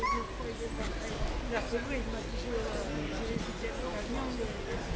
Fresh fruits and vegetables stands, cheese, nuts, etc.
Recorded wit two homemade tiny microphones (Primo EM258 omni electret capsule), clipped on the hood of my coat, plugged into a Zoom H5 in my inner pocket.